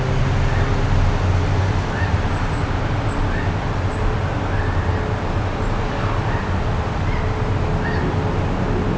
A field recording from the center of Nancy Holt's sculpture 'Rock Rings' situated on the south end of the campus of Western Washington University.
(Unfortunately, due to shadowing on G-Maps' satellite view the sculpture is not visible)
The sculpture is composed of two concentric walls made of rock and mortar, roofless with round 'windows' to the outside.
The simplicity and lack of symbols or overt meaning cause 'Rock Rings' to suggest a ruined dwelling or temple.
Like many other works of earth art, when 'Rock Rings' was originally creates it was situated in a relatively secluded area. As campus has grown, and the area has become more busy, anthropogenic noise has come to dominate the soundscape.
Situated very close to 'Rock Rings' is another notable work of Land Art Robert Morris' 'Steamwork for Western Washington University'.
More information about Rock Rings:
Bellingham, WA, USA, 26 October 2018, 13:00